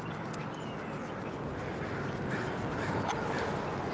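Outdoor ambience: a steady background hiss with faint bird calls, and one short, sharp call about three seconds in.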